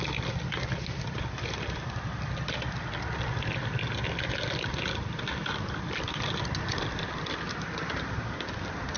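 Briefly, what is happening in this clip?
A child's bicycle and footsteps on a concrete sidewalk.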